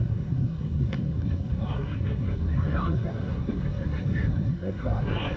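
Distant, indistinct shouting from rugby players and spectators over a steady low rumble of wind on the camcorder microphone, with a single sharp click a little under a second in.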